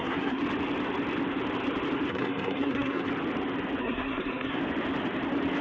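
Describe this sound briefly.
Engine running steadily and loudly.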